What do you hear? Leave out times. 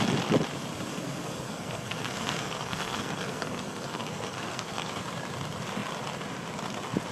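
Heavy rain falling: a steady hiss with a few sharper drop hits.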